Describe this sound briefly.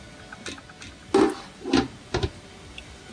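Light clicks and knocks of a plastic bottling bucket and clear vinyl siphon tubing being handled: several separate taps.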